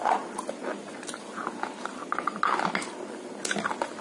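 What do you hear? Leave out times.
Slate pencil dipped in red clay paste being bitten and chewed close to the microphone.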